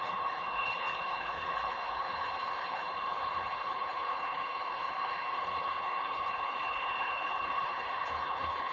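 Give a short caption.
A model diesel locomotive's DCC sound decoder playing a diesel engine at a steady idle through its small speaker: an even, slightly buzzy running sound with a steady hum, and a higher tone that comes and goes.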